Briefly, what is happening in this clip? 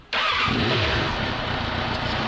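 Suzuki Bandit 650 (GSF650 K7) inline-four engine running through a Yoshimura R77 exhaust with its silencer insert fitted.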